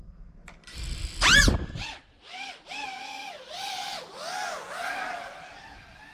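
GEPRC FPV quadcopter's brushless motors spinning up and punching it off the ground, a sharp rising whine about one and a half seconds in that is the loudest moment. After that the motor whine swings up and down in pitch with the throttle, then settles steadier and fainter near the end as the drone climbs away.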